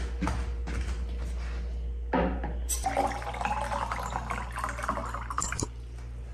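Water poured into a drinking glass, the gurgle rising in pitch as the glass fills. It is followed by two sharp glassy clinks. Before the pour there is a knock, like a plate being set down on a wooden table.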